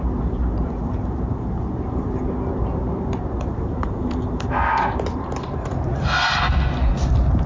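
Two short bird calls about a second and a half apart, the second louder, over a low steady outdoor background.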